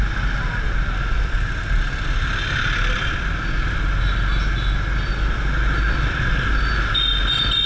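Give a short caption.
Steady traffic and riding noise heard from a helmet camera on a moving motor scooter, with low wind rumble on the microphone.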